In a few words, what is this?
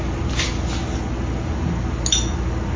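chopsticks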